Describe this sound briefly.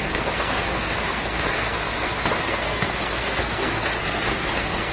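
Steady heavy rain falling and splashing on hard ground and leaves, an even hiss of countless drops.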